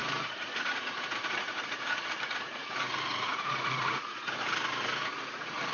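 Mini food processor running continuously, shredding carrots: a motor whine that wavers slightly in pitch over the noise of the carrots being cut.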